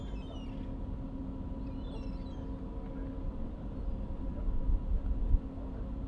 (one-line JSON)
{"title": "Loyalist Pkwy, Glenora, ON, Canada - Glenora - Adolphustown ferry", "date": "2021-11-17 15:00:00", "description": "Recorded from the car window on the ferry from Glenora to Adolphustown in Prince Edward County, Ontario, Canada. Zoom H4n. Much more wind noise than I would have liked, but removing it with a low-cut filter would also have affected other parts where that particular range is desired (engine noise of ferry, etc.)", "latitude": "44.04", "longitude": "-77.06", "altitude": "73", "timezone": "America/Toronto"}